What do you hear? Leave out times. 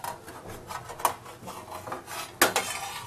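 Kitchen knife sawing through a soft bread sandwich on a stainless steel plate. The blade scrapes the bread and rubs against the metal plate.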